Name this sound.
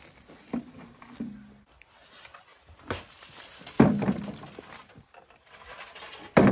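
cow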